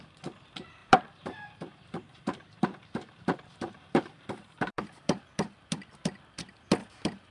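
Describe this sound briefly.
Wooden pestle pounding garlic and chillies in a large wooden mortar.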